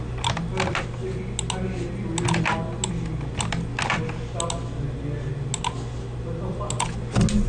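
Computer keyboard typing and mouse clicks: scattered, irregular clicks over a faint steady low hum.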